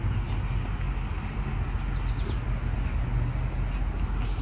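Steady low rumble of outdoor background noise, with a few faint high chirps about two seconds in.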